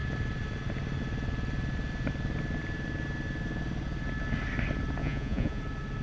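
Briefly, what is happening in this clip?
Helicopter in flight heard from inside the cabin: the rotor and turbine engine run steadily, with a constant high turbine whine over a low rumble.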